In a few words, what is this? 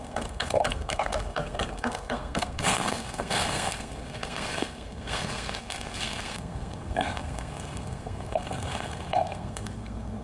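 knife scraping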